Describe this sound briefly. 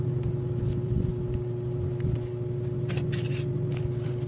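Steady low machine hum with a constant tone, like a motor running. There are a few faint rustles and scrapes from a plastic ruler and a woven plastic sack being handled on a table.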